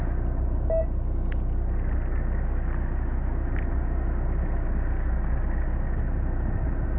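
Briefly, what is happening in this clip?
Fishing boat's engine running steadily as a low rumble.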